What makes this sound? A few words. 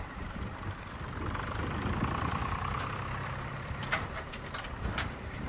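toy tractor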